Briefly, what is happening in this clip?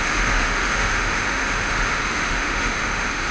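Steady wind rush and road noise on a Honda CBF500 motorcycle riding at speed, with the bike's parallel-twin engine running underneath.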